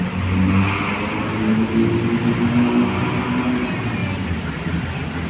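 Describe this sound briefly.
A bus engine running nearby.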